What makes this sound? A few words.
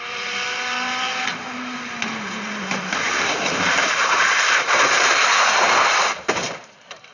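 rally car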